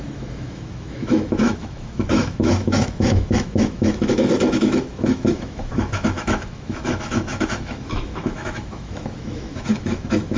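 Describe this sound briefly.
Felt-tip black marker scratching across a canvas board in runs of quick, short strokes with brief pauses, as it inks feather lines.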